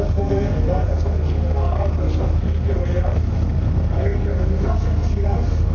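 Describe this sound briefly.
Steady low hum of a tour boat's engine running under a man's voice speaking through a microphone and loudspeaker.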